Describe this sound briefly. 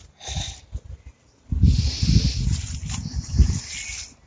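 Dry fallen leaves rustling and crackling.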